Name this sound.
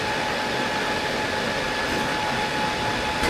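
MIG welder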